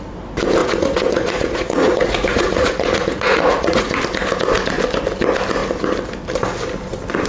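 Spatula scraping and folding thick macaron batter against a stainless steel bowl, a dense run of quick irregular scrapes and wet clicks starting about half a second in. This is macaronage: the almond mixture is being folded into Italian meringue to loosen the batter.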